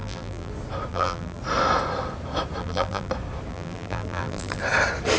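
A person crying softly: faint gasping, breathy sobs that come in short bursts, with a louder run near the end.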